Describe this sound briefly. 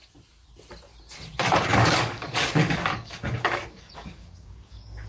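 Chipboard furniture being smashed down onto a paved patio.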